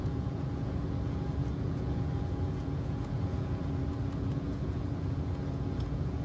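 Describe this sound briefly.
Cabin noise of an Embraer E190 airliner in flight: the steady drone of its GE CF34 turbofan engines and rushing air, with a few steady hum tones running through it.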